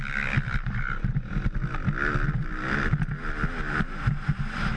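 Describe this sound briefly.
Motocross bike's engine at race pace, revving up and falling off again and again through the corners and straights, heard from a helmet-mounted camera with wind noise and buffeting over it.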